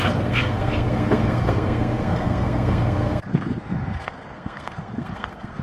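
A dog eating from a spoon and bowl held to its mouth, a few short wet mouth sounds over a steady low hum. About three seconds in, the sound cuts to quieter footsteps of a person and dog walking on a gravel path.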